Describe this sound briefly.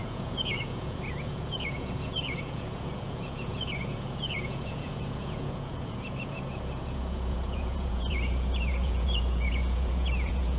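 Wild songbirds singing in runs of short, quick, high chirped notes.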